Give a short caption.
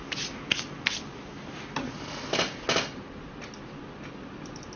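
Close-miked chewing of a soft fresh-cream croissant: scattered wet mouth clicks and smacks.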